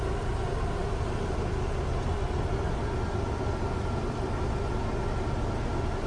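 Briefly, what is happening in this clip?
Steady low rumble of a passenger van's engine and road noise, heard from inside the cabin.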